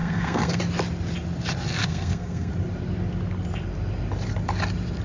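Wooden spoon scooping baking soda out of a cardboard box: a few short dry scrapes and rustles, mostly in the first two seconds and again near the end, over a steady low hum.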